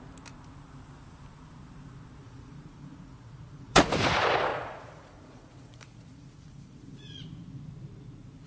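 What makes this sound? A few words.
gunshot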